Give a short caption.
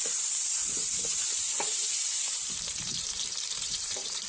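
Mutton tail fat and beef frying on a hot iron saj griddle: a steady loud sizzle with the scrape and knock of a wooden spoon stirring the pieces.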